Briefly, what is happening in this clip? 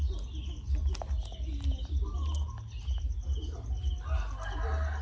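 A monkey's fingers picking through a man's hair right by the microphone, giving small clicks and rustles over a low rumble.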